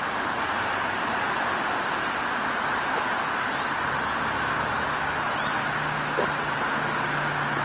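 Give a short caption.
Adelaide Metro 4000 Series electric train arriving and standing at a platform with a steady rumble.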